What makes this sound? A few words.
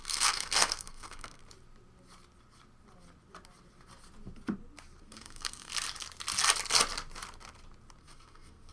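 foil card pack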